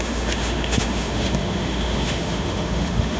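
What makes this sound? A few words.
DC motor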